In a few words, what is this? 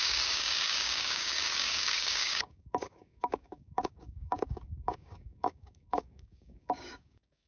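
frying pan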